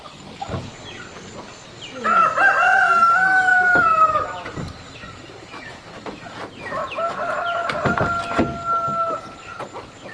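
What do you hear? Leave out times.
A rooster crowing again and again.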